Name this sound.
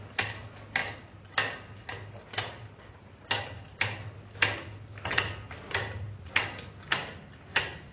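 pump fitting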